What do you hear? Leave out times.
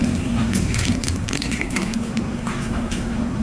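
Clear plastic lollipop wrapper crinkling and crackling in quick, irregular crackles as a baby capuchin monkey bites and mouths the wrapped lollipop, over a steady low hum.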